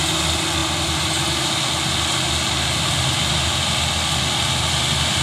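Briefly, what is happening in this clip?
Several tractors' diesel engines running together under heavy load, hauling a loaded sugarcane trolley, in a steady drone.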